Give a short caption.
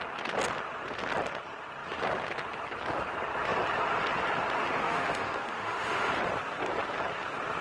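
Wind buffeting the microphone of a moving vehicle, rushing in uneven gusts over the vehicle's road noise.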